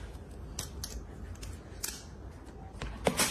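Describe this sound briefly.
Ceramic bowls and plates clinking and knocking against each other and a wire dish rack as they are handled, in scattered clusters of sharp clicks.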